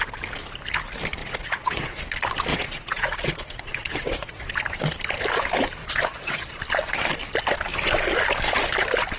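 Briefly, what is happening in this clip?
Water splashing and trickling over plastic toy dump trucks and loose gravel.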